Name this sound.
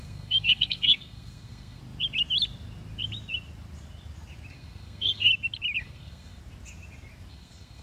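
bulbul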